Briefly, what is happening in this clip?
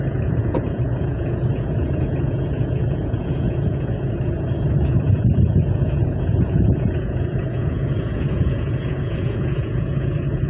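Car interior on the move: steady engine and road noise.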